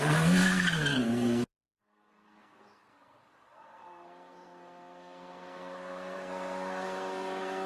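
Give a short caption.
Fiat Cinquecento hillclimb car's engine at high revs as it climbs the course, swelling as it approaches and fading away.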